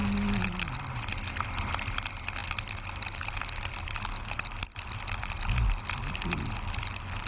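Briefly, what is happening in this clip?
Steady rush of wind and road noise on a motorcycle travelling along a wet road, with the engine's low rumble underneath.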